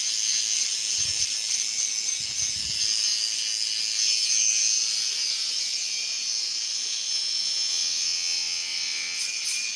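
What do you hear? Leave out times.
Electric hair clipper running during a haircut: a steady, high, hissing buzz that runs without a break.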